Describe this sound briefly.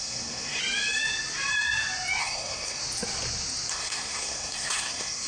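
Hands mixing raw chicken pieces with spice powder in a steel bowl, with scattered wet clicks and knocks, over a steady high chirring of crickets.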